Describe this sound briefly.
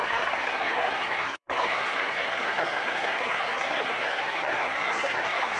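A steady rushing noise like running water.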